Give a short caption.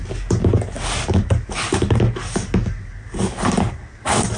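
A cardboard shipping box being handled by hand: shifted, patted and rubbed, giving an uneven string of scrapes, rustles and knocks.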